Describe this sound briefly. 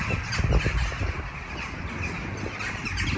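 A large flock of crows cawing and calling overhead, many voices overlapping.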